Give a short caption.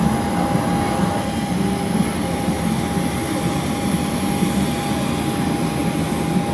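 Steady drone of an aircraft engine running on the airfield, with a constant whine held at one pitch.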